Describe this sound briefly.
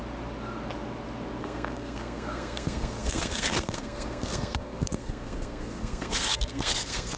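A steady hum.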